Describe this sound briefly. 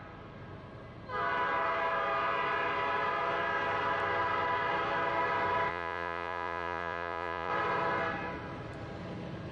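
Diesel locomotive air horn sounding a chord: a short toot.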